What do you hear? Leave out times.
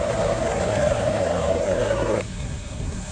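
80 mm 6S electric ducted fan of an FMS Futura model jet in flight, heard from a camera on board: a steady high whine over heavy wind rush.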